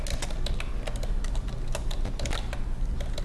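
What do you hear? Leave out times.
Computer keyboard typing: a run of quick, irregular keystrokes as a title of a couple of words is typed in.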